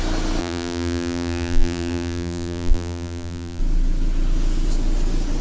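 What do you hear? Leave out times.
GAZelle Next van's petrol engine, fitted with a propane system, idling steadily.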